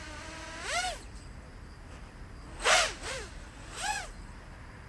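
Racing quadcopter's brushless motors and Master Airscrew three-blade propellers whining, sweeping up in pitch about a second in, then two short throttle punches near three and four seconds whose pitch rises and falls.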